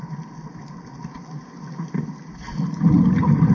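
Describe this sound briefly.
A diver breathing on a scuba regulator underwater.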